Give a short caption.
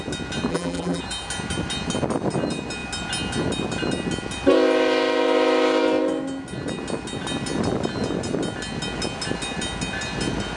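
Freight train horn from the lead GE locomotive.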